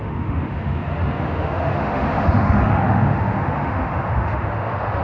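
Rushing noise of passing road traffic. It swells over the first couple of seconds and then holds steady.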